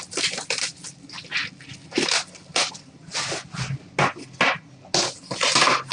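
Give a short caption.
Sealed box of trading cards being unwrapped and opened: a long run of irregular, sharp crackles and crinkles of plastic wrapping being torn off and crumpled, with clicks of the cardboard box being handled.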